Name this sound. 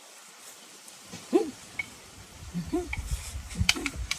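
human voice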